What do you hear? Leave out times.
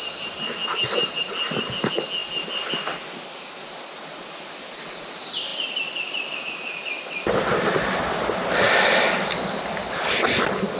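A steady, high-pitched insect chorus, with a faster pulsing trill that comes and goes.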